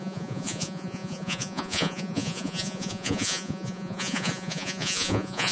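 Hands handling and unwrapping a coiled white charging cable from its wrapper: a few scattered crinkles and clicks, the loudest a little past the middle.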